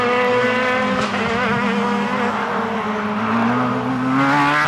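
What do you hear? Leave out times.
Racing cars climbing a hill at full throttle, several in turn: the engines rise in pitch and drop back at each upshift, over and over.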